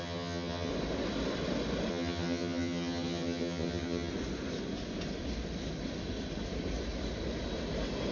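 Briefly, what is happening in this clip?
Freight train of tank cars rolling past close by: a steady, loud rumble of steel wheels on rail.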